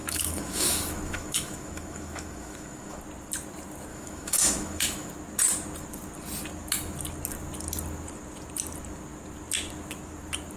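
Close-up mouth sounds of a person eating with his fingers: wet lip smacks and clicks from chewing and licking food off the fingers, irregular, about a dozen, the loudest about halfway through.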